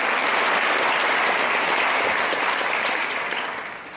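Audience applauding, the applause dying away over the last second or so.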